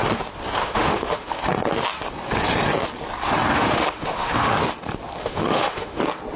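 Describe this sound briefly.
Biting into and chewing thick refrozen freezer frost: a dense run of crisp crunches and crackles as the ice crystals break.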